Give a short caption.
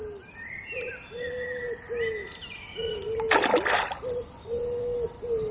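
Songbirds chirping and singing.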